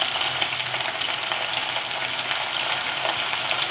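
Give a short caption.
Marinated chicken pieces deep-frying in hot oil in an iron kadai: a steady sizzle with fine crackling, kept up as more pieces are dropped in one by one.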